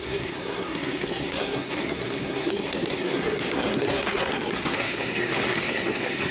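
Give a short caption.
Gravel bike being ridden over a rough, technical track: continuous tyre and riding noise with a steady hum, broken by frequent knocks and rattles as the bike hits bumps.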